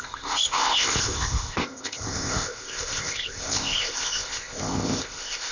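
Budgerigars chirping and chattering in short, irregular calls, with a few knocks and rattles from a wire cage and its feeder tray being handled.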